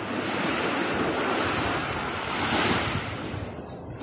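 Sea waves washing onto a sandy beach, with wind buffeting the microphone. The surf noise swells about two and a half seconds in and eases near the end.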